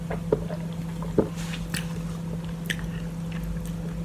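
A person gulping from a drinks can: a few faint swallows within the first second and a half, then near silence.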